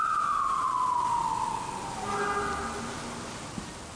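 A siren: one long tone, held high and then falling smoothly in pitch over the first two seconds or so, growing fainter through the rest.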